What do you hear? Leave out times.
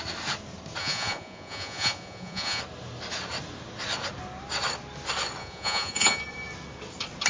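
Plastic scraping and rasping, repeated in short strokes, as the housing of an Alarm.com ADC-VC838PF dome security camera is twisted by hand onto its mount.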